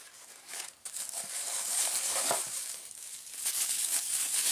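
Plastic bubble wrap crinkling and crackling as a wrapped item is handled and pulled out of a cardboard box, growing louder near the end.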